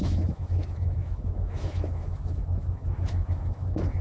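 Pelargonium stems and leaves rustling as they are handled and cut back, with a few faint clicks that fit secateurs snipping the stems, over a steady low hum.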